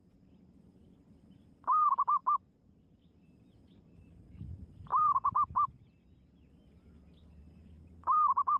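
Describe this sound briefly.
Zebra dove (perkutut) calling.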